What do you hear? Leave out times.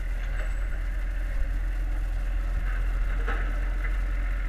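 Side-loading garbage truck running while its hydraulic arm lifts and tips a wheelie bin into the hopper.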